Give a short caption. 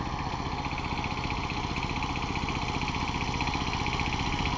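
Two-wheel power tiller's single-cylinder diesel engine running steadily as its cage wheels churn a flooded paddy field, getting steadily louder as the machine comes closer.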